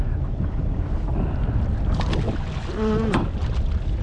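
Steady wind noise on the microphone over water around a small aluminium boat. A few light knocks come around two seconds in, and a short pitched call about two and a half seconds in.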